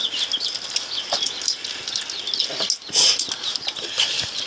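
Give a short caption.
Small birds chirping over and over.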